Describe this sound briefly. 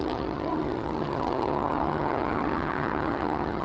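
Bicycle riding noise: tyres rolling along the trail and wind rushing over a chest-worn action camera's microphone, with a steady low hum.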